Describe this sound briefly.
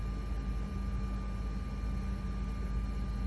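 Steady drone of airport apron machinery: a low hum with a thin, unchanging whine above it.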